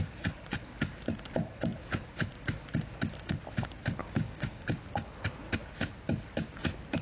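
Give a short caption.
Wooden pestle pounding garlic, red chili and salt in a wooden mortar.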